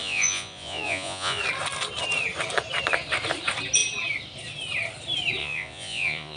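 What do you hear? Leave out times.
Toothbrush scrubbing back and forth in a mouth full of toothpaste foam, a wet rubbing.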